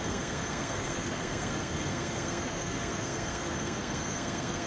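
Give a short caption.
Onboard sound of an FPV Raptor RC plane's electric motor and propeller running steadily in cruise: a high whine over a constant rush of air.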